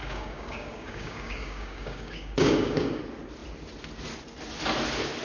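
A sharp knock about two and a half seconds in, the loudest sound here. Near the end, a large plastic bag rustles as it is handled and carried, with a thump.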